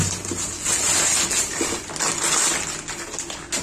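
Plastic courier packaging rustling and crinkling as it is handled, with small irregular crackles and clicks.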